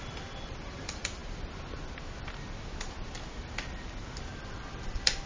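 Computer keyboard keystrokes: about ten separate clicks at irregular spacing, over a steady background hiss.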